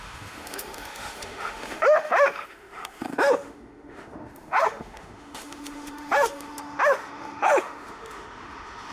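Search-and-rescue dog barking: about seven short, sharp barks, a pair then single ones, spread over several seconds.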